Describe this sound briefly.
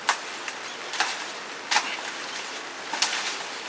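Hot oil sizzling steadily as sel roti fries, with scattered sharp clicks and knocks.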